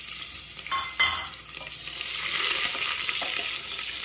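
Chopped onions sizzling in hot oil in a pressure cooker, with a wooden spatula stirring them. There are two sharp knocks about a second in, then the sizzle builds again.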